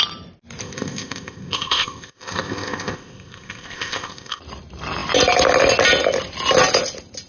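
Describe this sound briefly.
Plastic candy wrappers crinkling and tearing in bursts of sharp crackles as wafer rolls are unwrapped by hand.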